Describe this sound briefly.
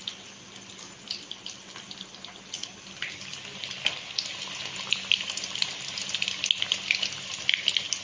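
Marinated chicken pieces deep-frying in hot oil in an aluminium kadhai: a steady sizzle with frequent crackles and pops.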